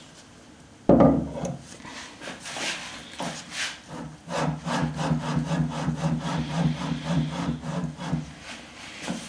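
A knock about a second in, then a cast iron mini-lathe headstock rubbed back and forth in quick strokes on the inked bed ways, metal sliding on metal, to take a bearing print before scraping.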